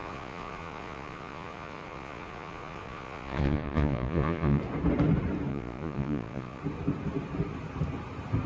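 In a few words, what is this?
thunderstorm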